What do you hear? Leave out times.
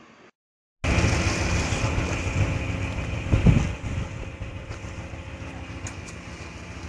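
After a moment of silence, a fishing boat's engine runs steadily at idle under wind and sea noise.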